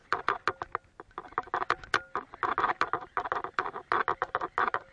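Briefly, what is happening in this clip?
Handling noise from a baitcasting rod and reel: a fast, irregular run of sharp clicks and knocks that starts suddenly.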